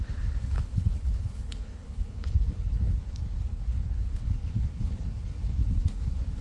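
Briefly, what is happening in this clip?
Footsteps on pavement with an uneven, low wind rumble on the microphone and a few faint clicks.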